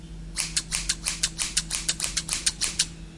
Scissors cutting hair